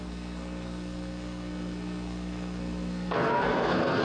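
Steady electrical mains hum on the recording, then a sudden loud rush of noise about three seconds in.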